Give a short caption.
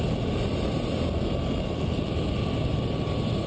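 2012 Ducati Monster 1100 EVO's air-cooled L-twin engine running under way, its note rising and falling with the throttle through the bends, mixed with steady wind rush across the microphone.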